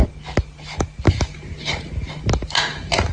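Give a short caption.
Plastic spoon stirring and scraping dry seasoned breadcrumbs on a paper plate: irregular light scrapes and ticks, with a faint steady low hum underneath.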